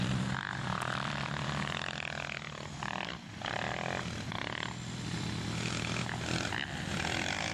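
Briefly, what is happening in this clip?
Small ATV (quad) engines running continuously as the quads ride over sand, the engine note rising and falling in pitch with the throttle.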